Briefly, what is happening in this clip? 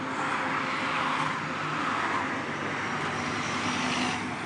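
Road traffic: cars driving past one after another, their tyre and engine noise swelling and fading, over a low steady hum.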